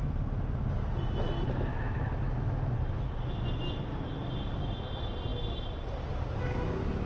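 Steady low rumble of riding through city street traffic, with thin high-pitched tones for a couple of seconds near the middle.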